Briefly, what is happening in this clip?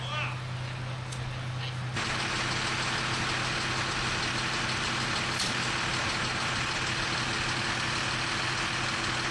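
Large emergency-vehicle engine idling with a steady low drone, under indistinct voices.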